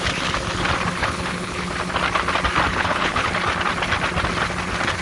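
Motorboat running at speed: the engine's steady drone under the rush and splash of water churning in the wake.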